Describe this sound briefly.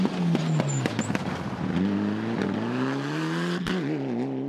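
Rally cars at full throttle on a loose-surface stage, in three passes one after another. Each engine revs up and drops again over and over as it shifts gear and lifts off. The first car is a Peugeot 207 S2000 and the last an Opel Corsa.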